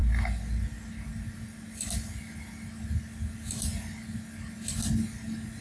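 Computer mouse clicking: a few short, sharp clicks, two of them in quick pairs, over a faint steady low hum.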